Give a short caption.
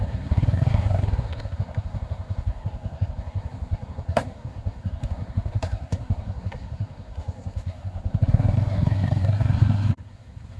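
A couple of short beeps.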